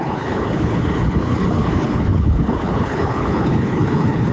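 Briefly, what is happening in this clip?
Steady noise of a small vehicle engine running while moving along, mixed with wind on the microphone.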